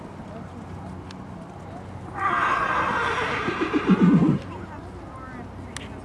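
A horse whinnying once, loudly, for about two seconds. The call starts high and ends in low, shaking notes.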